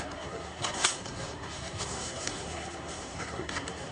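Cardboard product box being opened by hand: fingernails pick at the sticker seal, with a sharp crackle of paper about a second in, then softer scratching and rustling as the card flap opens.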